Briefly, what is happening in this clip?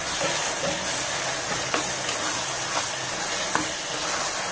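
Oil sizzling in a metal kadai as a wet ground masala paste goes in on top of frying brinjals and onions.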